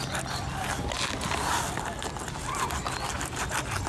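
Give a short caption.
Fillet knife cutting into a redfin (European perch) to gut it on a plastic cutting board: faint scraping and rubbing with many small clicks.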